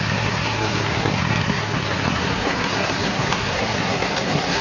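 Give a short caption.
David Brown 880 Selectamatic three-cylinder diesel tractor running steadily under load while pulling a plough.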